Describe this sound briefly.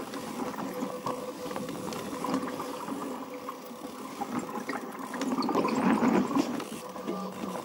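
Off-road vehicle running along a rough trail, with rattling and crunching over the uneven ground.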